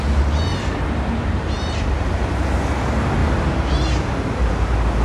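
Parrots screeching: three short, harsh, high calls, each a quick run of repeated notes, the first about half a second in and the last about four seconds in, over a steady low rumble.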